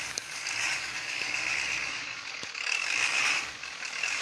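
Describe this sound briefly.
Ford F-250 pickup's engine running at low speed as the truck crawls past towing a fifth-wheel travel trailer, with its tyres crunching over rocks and gravel.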